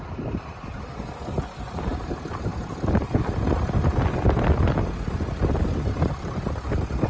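Cummins 6.7-litre turbo-diesel inline-six idling, with gusts of wind buffeting the microphone.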